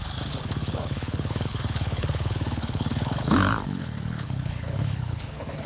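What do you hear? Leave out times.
Dirt bike engines revving on trail rides, the engine note rising and falling with the throttle. The sound changes abruptly several times as the shots cut.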